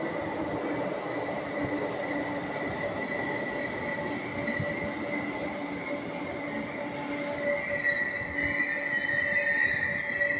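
Merseyrail Class 507 electric multiple unit crawling into an underground platform, with the hum of its running gear and a steady high-pitched squeal. The squeal grows louder over the last few seconds as the train brakes to a stop.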